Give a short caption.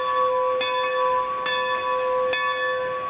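Steam locomotive drawing closer with its bell ringing steadily, the ringing growing louder as it approaches.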